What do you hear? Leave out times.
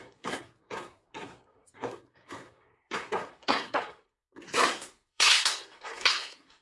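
The rusty sheet-steel front inner wing panel of a 2000 Mexican VW Beetle being wrenched back and forth by hand to tear it free.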